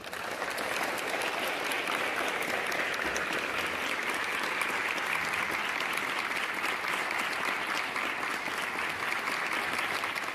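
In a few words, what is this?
applause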